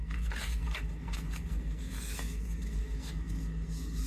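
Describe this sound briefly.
A sheet of white paper rustling and crackling as hands fold it in half and press the crease flat against a hard board, a string of short crisp rustles.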